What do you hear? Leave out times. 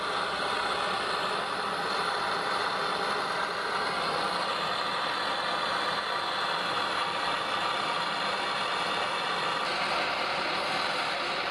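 Handheld gas blowtorch flame burning with a steady hissing roar.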